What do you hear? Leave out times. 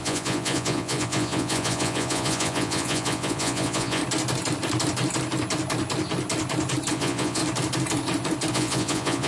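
A CNY portable computerized embroidery machine: three short beeps and two brief motor whirs early on.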